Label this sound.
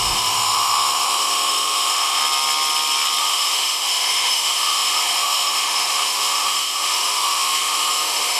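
milling machine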